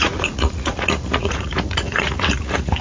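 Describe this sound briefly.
Close-miked chewing with wet mouth clicks and some crunching: soft, chewy rice cakes in cream sauce and rice with crunchy pork cartilage being eaten.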